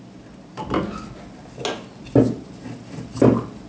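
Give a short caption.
Paintbrush bristles stroking wood stain onto bare wood, a soft repeated brushing with a few light knocks.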